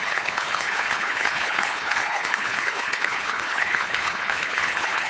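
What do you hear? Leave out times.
Audience applauding: a dense, steady clapping of many hands that holds at the same level throughout, with a few voices mixed in.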